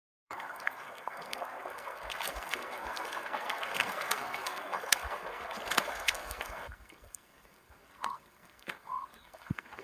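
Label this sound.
water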